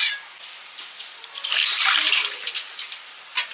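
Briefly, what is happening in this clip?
Hot bottle gourd curry being scooped and poured from a cooking pot into a steel bowl: a metal ladle scraping and clinking against the metal, with wet sloshing of the curry. A few brief louder scrapes stand out.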